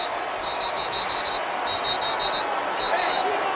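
Stadium crowd noise, with a referee's whistle blown in rapid short blasts in four bursts: officials whistling the play dead as a post-play scuffle breaks out.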